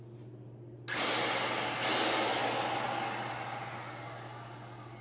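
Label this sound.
router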